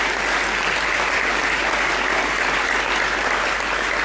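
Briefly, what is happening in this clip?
Audience applauding.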